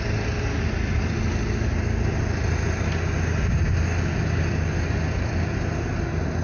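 Crew boat's engine running at idle, a steady low rumble that swells briefly about three and a half seconds in.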